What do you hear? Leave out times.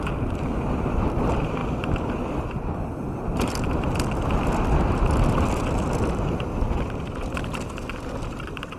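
Canyon Strive 8.0 enduro mountain bike on Onza tyres descending a loose gravel trail: tyres crunching over the gravel with constant rattling and clicking of the bike over bumps, and wind rushing over the camera microphone.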